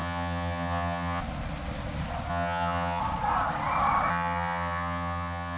Ascolto il tuo cuore, città. I listen to your heart, city. Several chapters **SCROLL DOWN FOR ALL RECORDINGS** - Round midnight March 25 2020 Soundscape
"Round midnight March 25 2020" Soundscape
Chapter XXII of Ascolto il tuo cuore, città, I listen to your heart, city
Wednesday March 25th - Thursday 26nd 2020. Fixed position on an internal terrace at San Salvario district Turin, fifteen days after emergency disposition due to the epidemic of COVID19. Same position as previous recording.
Start at 11:35 p.m. end at 00:21 a.m. duration of recording 45'36''.